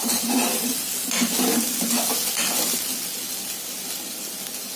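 A metal spoon stirs and scrapes mashed raw banana and onions around a steel pot, with a few sharp scrapes against the pot's side, over a soft sizzle from the hot pan. The stirring fades toward the end.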